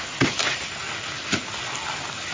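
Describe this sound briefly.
Rotten, wet sago palm pith being broken and pulled apart by hand and machete while digging for sago grubs.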